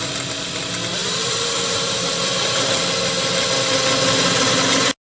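Cordless drill running slowly with light pressure, its spear-point carbide glass bit grinding into a glass bottle under a small pool of water. The motor's whine steps up in pitch about half a second in and holds steady, then cuts off suddenly near the end.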